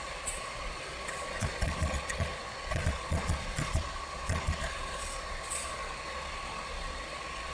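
About a dozen sharp clicks and taps of a computer mouse and keyboard being worked, in quick clusters between about one and a half and four and a half seconds in, over a steady background hum with a thin high tone.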